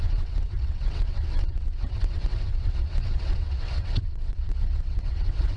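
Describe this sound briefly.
1948 Dodge 1.5-ton truck's flathead straight-six engine and driveline running under way, heard from inside the cab.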